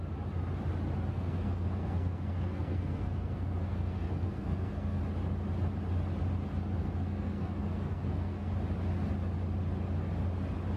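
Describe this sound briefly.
Steady low drone of a boat's engine, heard from on board while under way, mixed with rushing water from the hull and wind on the microphone.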